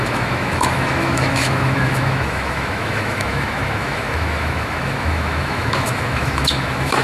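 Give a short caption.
Tennis balls struck by racquets and bouncing on a hard court.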